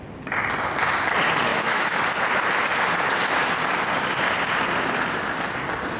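Audience applause, breaking out suddenly about half a second in and dying away near the end.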